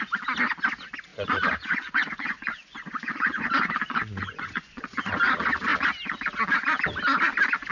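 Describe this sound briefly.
A flock of white domestic ducks quacking busily, many calls overlapping one another.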